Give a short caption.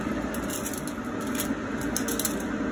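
Silicone spatula spreading and scraping garlic oyster sauce over raw shrimp in a foil-lined baking pan: a string of short scrapes and rustles against the foil, over a steady low hum.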